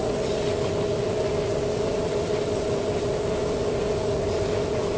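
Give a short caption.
Steady mechanical drone like a running engine or motor.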